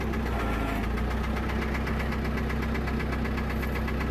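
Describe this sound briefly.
John Deere 450 crawler's engine running steadily at idle while its backhoe hydraulics are tested for leaks after new hoses were fitted.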